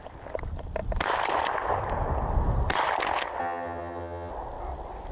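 Shotgun fired twice, about 1.7 seconds apart. Each loud shot is followed by smaller sharp cracks and a short echo.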